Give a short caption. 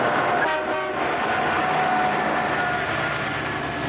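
Diesel-hauled freight train passing close by.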